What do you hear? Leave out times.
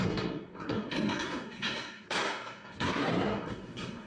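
Sharp knocks on a race car's body panel as it is fitted.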